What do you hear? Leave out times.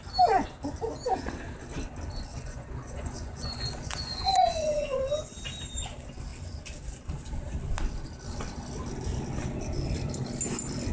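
Dog whimpering and yipping.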